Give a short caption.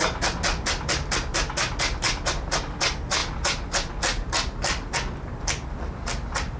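Kitchen knife chopping celery finely on a cutting board.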